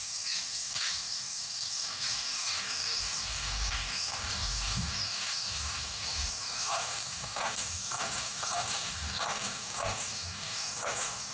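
Kitchen knife chopping green onions on a wooden cutting board: a few light taps at first, then a run of sharp, uneven knocks from about halfway through, over a steady hiss.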